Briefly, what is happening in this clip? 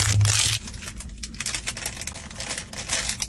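A plastic fruit-snack pouch crinkling and being torn open.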